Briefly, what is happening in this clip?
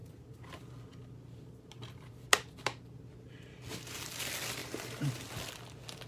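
Small clicks of a plastic DVD case being handled.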